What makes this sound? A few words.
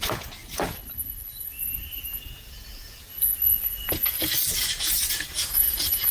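bamboo scraping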